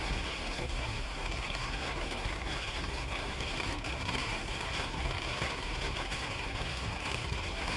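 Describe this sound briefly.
Rain beating on a car's windshield and roof, heard from inside the cabin, over a steady rumble of tyres and engine on the wet road.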